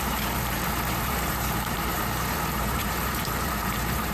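Mushrooms and red wine simmering in a frying pan: a steady low hum and hiss with a few faint pops from the bubbling sauce.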